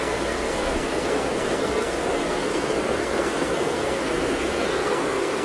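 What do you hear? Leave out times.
Steady rushing of flowing water from a stream or small waterfall, an even noise with no breaks.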